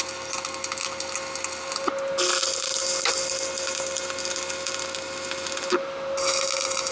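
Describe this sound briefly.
Stick-welding arc crackling and sputtering as a Post Alloy 301 dissimilar-metal electrode joins mild steel square rod to cast iron. The arc stops briefly a few times between passes, over a steady hum.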